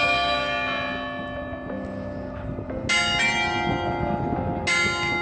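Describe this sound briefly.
Automated church bells ringing close up in the belfry.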